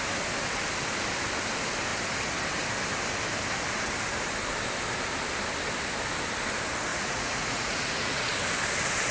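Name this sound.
river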